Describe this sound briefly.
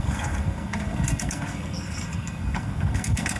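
Hand-cranked come-along winch ratcheting as it tensions a welded wire fence.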